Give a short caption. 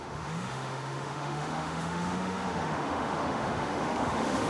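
A car driving past on the street.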